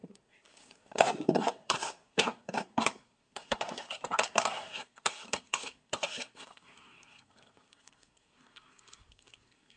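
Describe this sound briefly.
Hands kneading and squeezing soaked cattle feed mash in a steel bowl.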